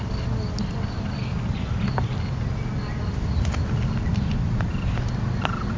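Insects buzzing close by as a steady low hum, with a few faint scattered clicks.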